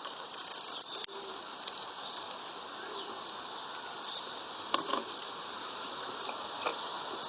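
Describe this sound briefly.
Irregular tapping, clicking and scratching of small birds' beaks and claws on the wooden perches and seed feeder.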